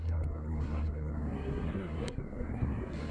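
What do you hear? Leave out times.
A boat motor running steadily, with wind rumbling on the microphone.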